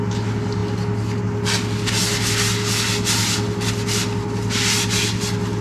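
A cloth rubbing over the wooden head of a mallet: soft swishing strokes starting about two seconds in, in two spells. A steady low hum runs underneath.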